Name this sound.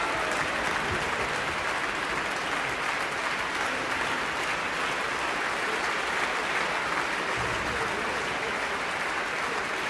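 audience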